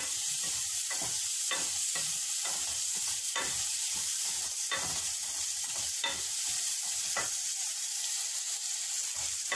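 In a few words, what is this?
frying food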